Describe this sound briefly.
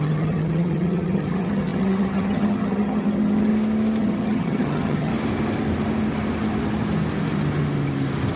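Car engine and tyre noise heard from inside the cabin on a winding descent. The engine pitch rises and falls in short spurts through the bends.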